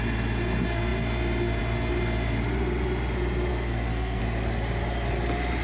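Mini excavator's diesel engine running steadily as the bucket digs out soil and tree roots, with held hydraulic tones that shift a little in pitch as the arm works.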